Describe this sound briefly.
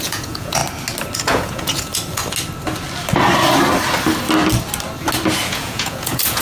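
Toy packaging being unwrapped by hand: scattered crinkling, rustling and tearing.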